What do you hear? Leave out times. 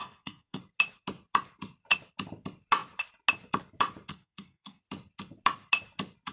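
Masala being pounded by hand.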